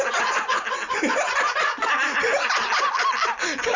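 Several men laughing together, loud and hearty.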